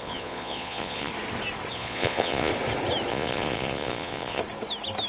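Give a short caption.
Birds calling in short, repeated falling whistles.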